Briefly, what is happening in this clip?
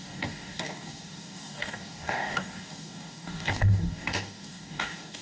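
Irregular metal clinks and knocks as spring-compressor hooks and their threaded rods are handled and fitted against a strut's coil spring.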